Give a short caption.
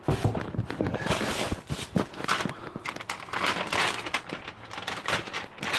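Plastic masking sheet crinkling and crackling as it is handled.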